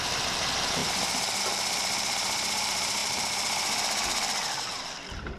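Electric stand mixer running steadily at high speed, its wire whisk beating a strawberry souffle-pancake batter. The motor noise drops away about four and a half seconds in, followed by a brief louder, low-pitched sound near the end.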